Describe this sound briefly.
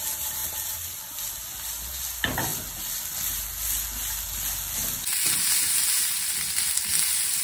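Chicken and vegetable stir-fry sizzling in a nonstick wok as it is stirred and tossed with a silicone spatula, with occasional knocks and scrapes of the spatula against the pan.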